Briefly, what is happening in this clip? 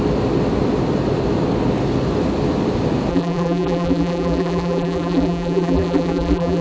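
Steady cabin noise of an Airbus A321 airliner in flight: an even rush of airflow and engine noise.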